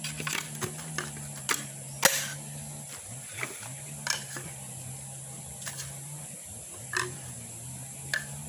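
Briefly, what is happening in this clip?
Old bolo knife (itak) chopping and splitting green bamboo poles: irregular sharp knocks and cracks.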